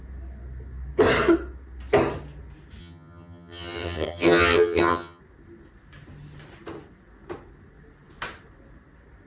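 A woman coughing hard into a towel: a run of harsh coughs, loudest in a cluster about three and a half to four and a half seconds in, then tailing off into a few weaker coughs.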